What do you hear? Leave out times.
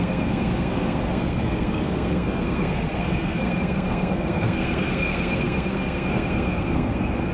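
Steady, loud jet-airliner noise: a low rumble with several steady high-pitched whines on top, unchanging throughout.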